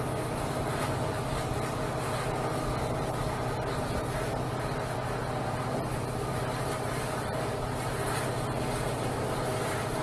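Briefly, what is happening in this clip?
WDP4D diesel-electric locomotive with its two-stroke EMD 16-710 V16 engine working steadily under load as the train accelerates, with wheels running on the rails.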